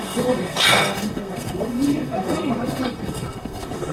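Crowd chatter, with one sharp, loud knock about a second in.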